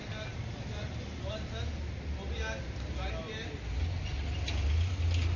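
Indistinct voices over a low vehicle-engine rumble that grows louder over the last two seconds.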